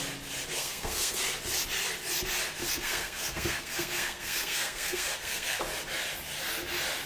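Whiteboard eraser wiping a whiteboard clean: quick back-and-forth rubbing strokes, about three a second.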